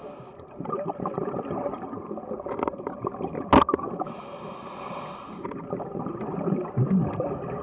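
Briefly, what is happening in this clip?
Scuba diver breathing through a regulator underwater.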